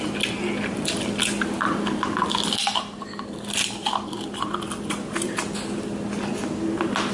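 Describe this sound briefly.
Close-miked eating: irregular sharp cracks and snaps of king crab leg shells being broken open by hand, mixed with chewing, over a steady low hum.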